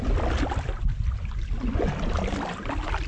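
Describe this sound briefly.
Canoe paddles dipping and pulling through calm creek water, with repeated splashing strokes and dripping.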